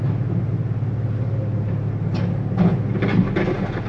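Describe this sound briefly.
Dodge Challenger's engine and tyre noise heard from inside the cabin while it creeps along at low speed, a steady low hum.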